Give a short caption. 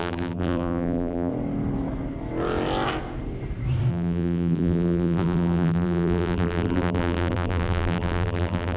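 2001 Ford Mustang GT's 4.6-litre V8 engine pulling hard through an autocross run.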